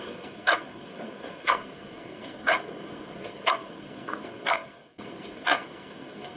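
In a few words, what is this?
clock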